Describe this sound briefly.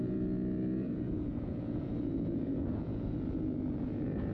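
Motorcycle engine running under way, its pitch rising and falling in steps with throttle and gear changes.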